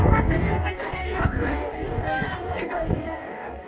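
People chatting, their voices fading toward the end.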